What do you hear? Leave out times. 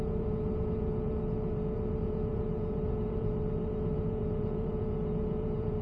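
Volvo EWR150E wheeled excavator's diesel engine running steadily with a constant whine.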